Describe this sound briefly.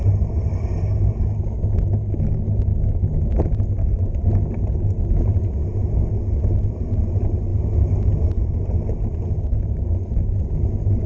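Steady wind rumble on the microphone of a gravel bike descending a dirt road at speed, mixed with the noise of wide gravel tyres rolling over the dirt. A few small clicks are heard now and then.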